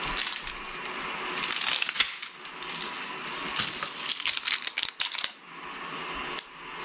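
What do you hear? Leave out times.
Branches of an artificial Christmas tree being handled and spread: plastic needles rustling and crinkling, with many quick clicks as the branches are bent.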